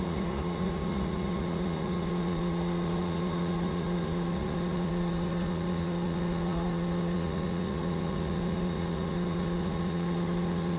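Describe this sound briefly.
Mercury 30 hp two-stroke outboard motor running steadily at speed, its pitch holding even, over the rush of water from the boat's wake.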